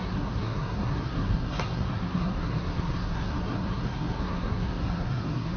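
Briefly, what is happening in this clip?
Steady low rumbling background noise of a busy market, with a few short, light clicks.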